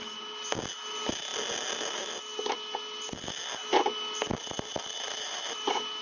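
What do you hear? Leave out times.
MIG welder tack-welding a stack of steel billet layers and welding a bar handle onto the block, the arc running in several short bursts with brief gaps between.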